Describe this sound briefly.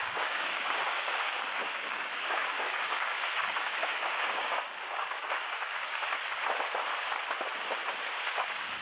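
Lava lake surface bubbling and spattering: a dense, steady hiss full of sharp crackles and pops as gas bursts through the molten lava.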